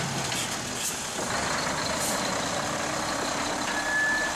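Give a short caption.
Heavy truck's diesel engine running as the low-loader pulls away.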